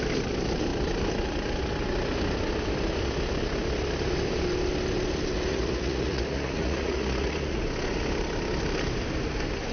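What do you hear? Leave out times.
Sodi kart's engine running at speed under the driver, its pitch rising and falling through the corners, over a heavy, steady wind rumble on the kart-mounted camera.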